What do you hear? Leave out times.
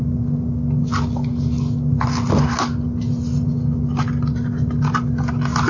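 Plastic disc cases and packaging being handled: scattered soft clicks and rustles.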